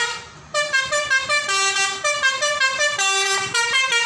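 A bus's multi-tone 'telolet' air horn playing a tune of quick stepped notes. It breaks off briefly just before a second in, then plays on. The horn is on a yellow Bentas coach as it comes up close.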